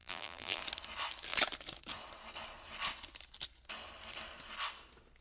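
Foil wrapper of a Topps Opening Day baseball card pack crinkling and tearing as it is ripped open, with a sharp crackle a little under one and a half seconds in, then rustling as the cards are slid out of the wrapper.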